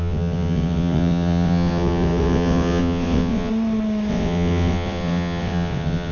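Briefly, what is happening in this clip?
Kawasaki Ninja 1000's inline-four engine idling steadily.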